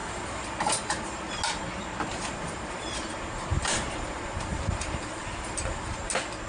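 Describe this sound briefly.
Scattered clicks and knocks as a two-pole circuit breaker is handled and pushed into place in a service panel.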